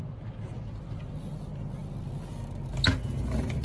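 BMX bike tyres rolling over concrete, a steady low rumble that builds slightly, with a sharp metallic clack about three seconds in.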